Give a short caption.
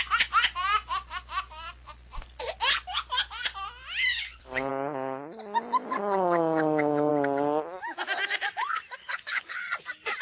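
High-pitched laughter in quick repeated bursts.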